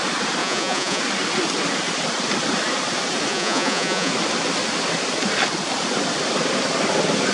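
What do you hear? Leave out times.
Steady, even rushing hiss of outdoor background noise.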